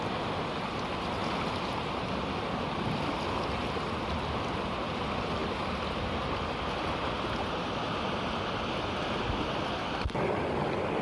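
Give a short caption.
Whitewater rushing steadily through a river rapid.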